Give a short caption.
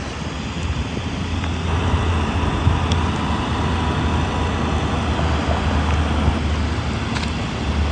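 Steady low outdoor rumble of background noise, with a couple of faint clicks.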